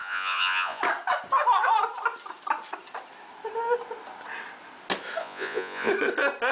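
Excited laughter in two bouts, with a couple of sharp knocks in between.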